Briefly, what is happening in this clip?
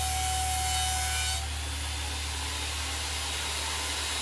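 Cutech 13-inch spiral cutterhead benchtop planer running steadily.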